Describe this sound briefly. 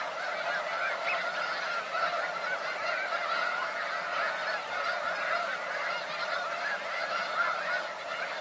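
A large flock of snow geese calling all at once: a dense, continuous din of overlapping high honks with no break between calls.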